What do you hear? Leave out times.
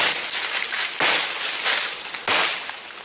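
Stone axe chopping into a thin tree trunk.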